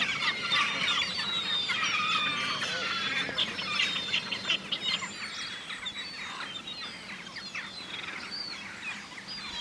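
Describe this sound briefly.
Many birds calling.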